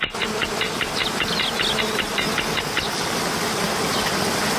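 Film-countdown ticking, a quick regular tick about five times a second, over a steady rushing hiss. The ticking stops about three seconds in and the hiss continues alone.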